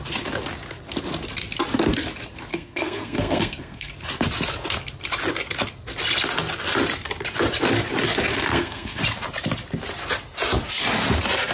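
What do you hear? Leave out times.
Cardboard shipping box being opened and unpacked: packing tape tearing and cardboard flaps and foam packing rustling and scraping, with irregular knocks.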